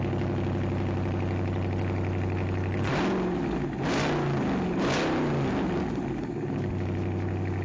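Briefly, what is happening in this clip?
Dodge Charger Daytona's Hemi V8 running just after a push-button start, idling with a steady low burble.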